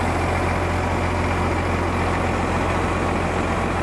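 A heavy truck engine idling steadily, a constant low drone with no change in speed.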